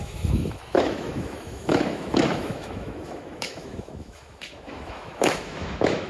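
Argento Lilac consumer firework going off, its shots fired one after another, about one or two a second, each a deep thump with a sharp crack.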